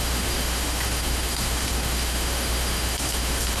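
A few scattered computer keyboard keystrokes, faint clicks at irregular intervals, over a steady low hum.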